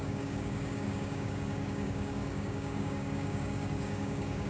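Steady background hum and hiss with a few constant low tones, and no clicks or knocks.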